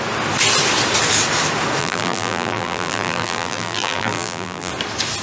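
A steady hiss of room noise with scattered sharp clicks and light knocks, the loudest a pair around four seconds in.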